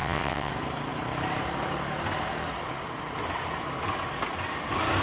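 A Honda CG Start 160's single-cylinder engine running at low speed, with tyre hiss from the wet road and wind noise. The engine grows louder near the end.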